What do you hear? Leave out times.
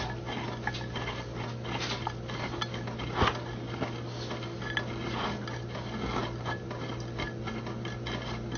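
Crushed hot Cheetos crumbs crackling and rustling as hands press chicken pieces into them in a glass baking dish, with a few sharper knocks against the dish.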